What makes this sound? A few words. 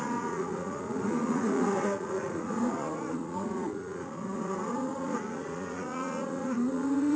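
cattle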